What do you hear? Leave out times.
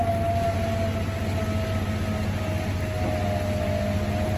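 Dump trailer's hydraulic pump motor whining as it tries to raise a heavily loaded bed.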